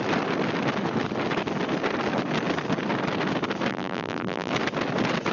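Loud, steady wind rushing over the microphone of a camera moving at road speed, covering any engine sound.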